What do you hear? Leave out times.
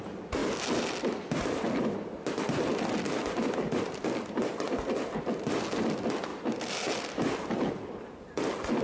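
Fireworks display.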